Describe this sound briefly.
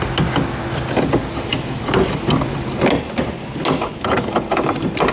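Irregular clicks, taps and light rattles of plastic parts and cable being handled as the new sliding-door cable and tensioners are fitted around the drive spool of a Honda Odyssey power sliding door motor, over a faint steady hum.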